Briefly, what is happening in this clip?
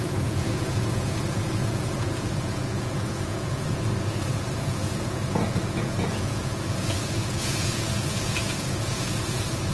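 Fried rice sizzling in a wok while a metal spatula stirs and scrapes it, clacking against the steel.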